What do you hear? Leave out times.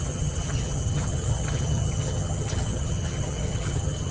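Steady high-pitched drone of forest insects.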